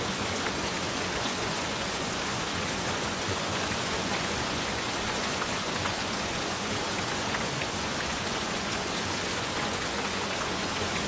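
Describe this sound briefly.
Gentle rain falling steadily, an even hiss with a fine patter of drops.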